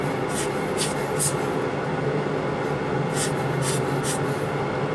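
A micrometer being worked against a steel crank web to measure its thickness: several short, high scraping sounds of metal sliding and the thimble being turned, over a steady faint hum.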